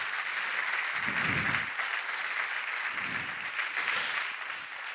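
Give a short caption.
Audience applauding steadily.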